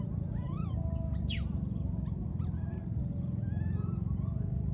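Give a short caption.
Baby monkey crying.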